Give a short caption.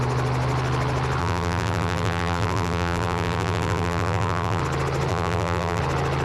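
Light helicopter running at full rotor speed, a loud steady drone with a strong low hum.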